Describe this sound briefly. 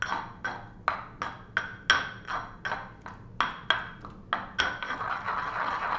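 Ceramic mortar and pestle grinding sorrel and roasted garlic into pesto.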